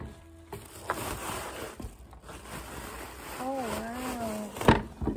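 Bubble wrap crinkling and rustling as it is pulled off a packed item, with a few sharp clicks, the loudest near the end. About three and a half seconds in, a short hummed voice.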